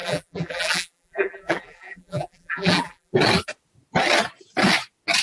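Palette knife scraping paint onto a stretched canvas: a string of about a dozen short, irregular strokes.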